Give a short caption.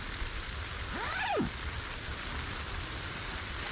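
Steady hiss of the snowstorm wind against the tent, with the nylon sleeping bag rustling as it is pulled up and settled over the sleeper.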